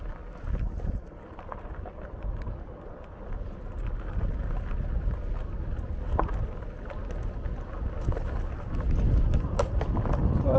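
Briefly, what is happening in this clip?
Wind buffeting the microphone and the rumble of a RadRover 5 electric fat-tire bike riding a dirt trail, growing louder as it gathers speed, with scattered short clicks and rattles.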